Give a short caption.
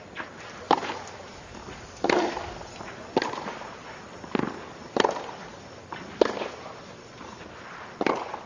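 A long tennis rally on a clay court.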